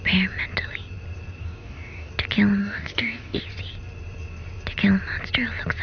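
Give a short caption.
Whispered speech: a low, breathy voice talking in short phrases over a phone line, with a low steady hum underneath.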